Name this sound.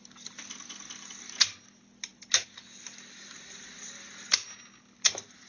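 tape recorder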